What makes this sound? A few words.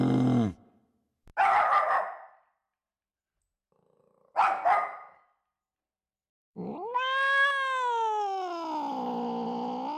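cow, dog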